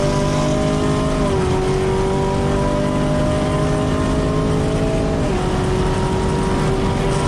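V8 muscle car's engine accelerating hard at highway speed, heard from inside the cabin. Its pitch climbs slowly and drops at upshifts about one and a half seconds in and again about five and a half seconds in.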